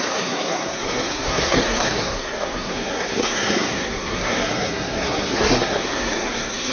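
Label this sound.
ocean waves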